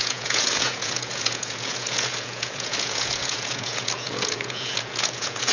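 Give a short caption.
Plastic shipping mailer crinkling and rustling as it is handled and peeled open by hand, with a steady low hum underneath.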